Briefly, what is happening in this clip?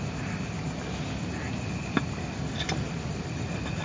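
Crickets chirring steadily at a high pitch in the night.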